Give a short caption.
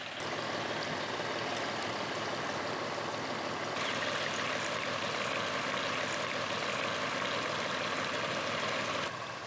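Fish curry simmering in a clay pot over a wood fire: a steady bubbling hiss, with scattered small crackles in the later part.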